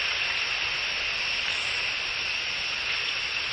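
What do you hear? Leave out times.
Steady, faint hiss from the nest camera's microphone, with no distinct sounds standing out.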